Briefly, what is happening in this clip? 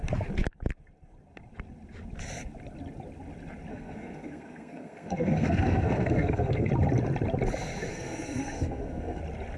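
Underwater scuba breathing through a regulator: three long bursts of bubbling exhalation, each joined by a short hiss of inhalation, with quieter pauses between breaths.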